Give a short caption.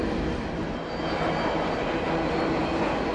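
Freight train cars rolling past, with continuous wheel-on-rail clatter.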